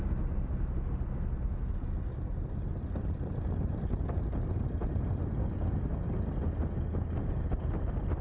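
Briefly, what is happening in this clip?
Steady in-cab drone of a 1977 Jeep Cherokee at highway speed: low engine rumble and road noise with no break.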